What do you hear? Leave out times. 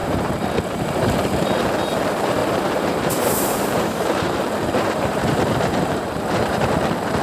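Steady rush of wind on the microphone with road noise from a motorcycle moving at speed along a highway.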